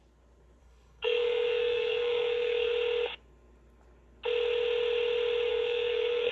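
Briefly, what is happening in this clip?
Telephone ringback tone of an outgoing call heard over the phone line.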